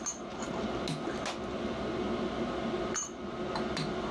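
Irregular light metallic clinks and taps, about eight of them, as a brass disc and a steel tool are handled against a steel doming block, over a steady background hum.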